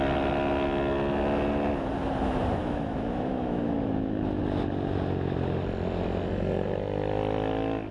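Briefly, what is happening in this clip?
Honda Grom's 125 cc single-cylinder four-stroke engine, heard from a camera on the bike, revving up and down around a track. Its pitch climbs under throttle, drops suddenly at gear changes (a few times), and falls away as it slows for the bends.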